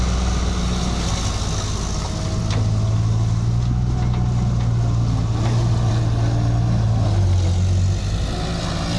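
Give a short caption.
Bobcat 643 skid steer loader's diesel engine running as the machine drives and turns, its engine speed rising and falling several times.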